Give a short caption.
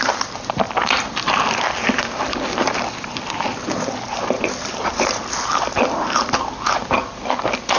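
Close-miked chewing of Krispy Kreme doughnuts: a dense, irregular run of mouth clicks and smacks.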